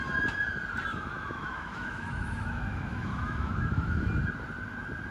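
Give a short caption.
An emergency-vehicle siren wailing slowly up and down, over the low rumble of a wheeled hydraulic excavator's diesel engine working as it digs sand.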